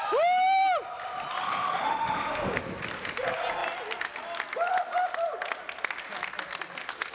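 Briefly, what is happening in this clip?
Indoor futsal game: the ball thudding on the hardwood court among players' shouts, echoing in a large hall.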